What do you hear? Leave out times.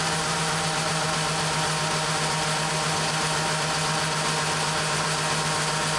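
Starter motor cranking an MG T-Series engine with the spark plugs out, so it spins fast and even without compression strokes.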